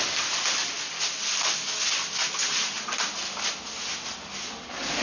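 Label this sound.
plastic bag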